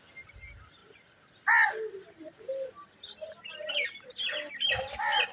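Common mynas calling: one loud call about one and a half seconds in, then a string of varied chattering calls over the last few seconds.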